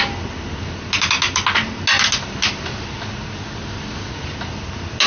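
Ratchet of a torque wrench on cylinder head bolts: a quick run of ratchet clicks about a second in, a few more clicks soon after, and a single sharp click near the end.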